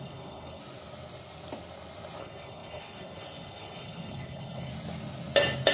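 Sangri curry in oil sizzling and hissing steadily in an aluminium pot over a lit gas burner as it is stirred with a spoon. Near the end come two sharp knocks a moment apart.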